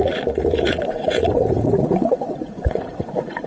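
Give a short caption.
Muffled underwater water noise heard through a submerged camera.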